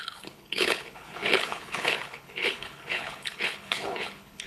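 Hand-cooked potato crisps being bitten and chewed close to the microphone, a run of crisp crunches about two a second.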